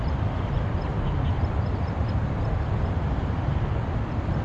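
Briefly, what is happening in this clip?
Wind buffeting the microphone outdoors, a steady low rumble and hiss.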